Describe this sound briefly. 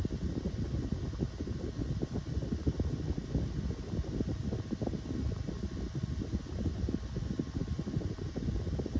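A 2013 Airflo 6-inch plastic desk fan and a Challenge 9-inch chrome high-velocity desk fan running side by side on low speed, making a deep, steady rush of moving air. The Challenge is much the stronger of the two.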